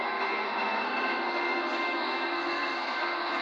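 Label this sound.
crossing bell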